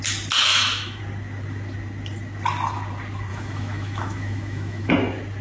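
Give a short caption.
A can of Kirks Ginger Beer being opened.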